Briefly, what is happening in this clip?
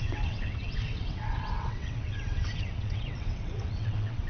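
Birds chirping and calling: many short, high chirps scattered through, over a steady low rumble.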